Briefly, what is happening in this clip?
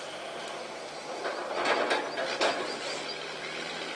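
A few loud knocks.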